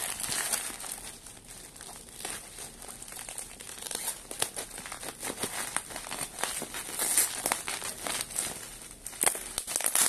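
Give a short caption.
Plastic bubble wrap crinkling and rustling as it is pulled by hand off a cardboard box, in irregular crackly handling noise.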